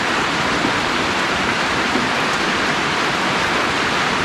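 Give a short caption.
Steady rain falling.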